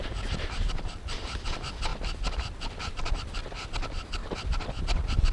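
Boots crunching through snow on a frozen lake in a steady run of footsteps, with wind rumbling on the microphone.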